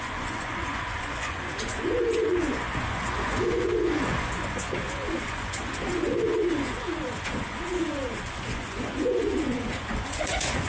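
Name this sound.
pigeon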